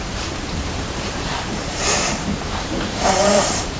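A boy breathing hard through his nose and teeth while eating extremely sour candy: a short sharp breath about halfway through, then a longer, louder breath near the end with a faint wavering voiced tone in it.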